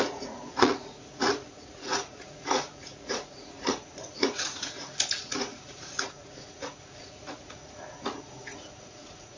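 A mouthful of thick, crunchy pitta chips being chewed, in a regular run of crunches roughly every half second. The crunches are loudest at first and grow fainter as the mouthful is chewed down, dying away about eight seconds in.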